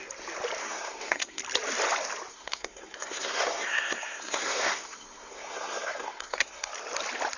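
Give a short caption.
Water splashing and sloshing in irregular surges as a hand landing net is swept through shallow river water by someone wading, with sharp splash smacks among the wash.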